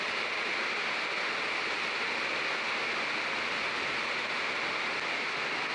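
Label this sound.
hiss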